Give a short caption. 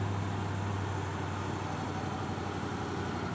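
Heavy truck's diesel engine labouring up a steep grade.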